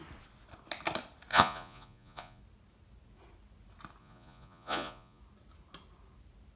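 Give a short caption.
Plastic party cups handled on carpet: scattered light taps, clicks and rustles of thin plastic as they are picked up, tipped and set down.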